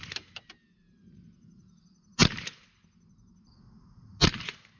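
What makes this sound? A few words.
rifle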